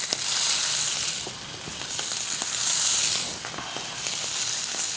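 Salmon fillets searing in smoking-hot oil in a stainless steel skillet: a sizzle that swells each time another fillet is laid in, then eases, with a few small pops.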